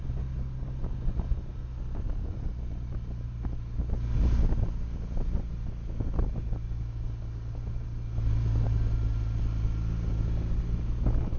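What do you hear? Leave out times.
BMW R1200GS Adventure's flat-twin engine running under way.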